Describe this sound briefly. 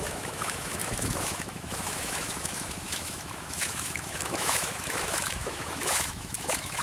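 Wind rumbling on the microphone over shallow river water lapping and splashing, with irregular louder splashes from feet and bodies moving through the water.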